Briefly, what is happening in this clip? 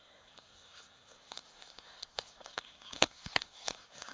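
Handling noise from a Flip Video camcorder held and fumbled by hand right at its microphone.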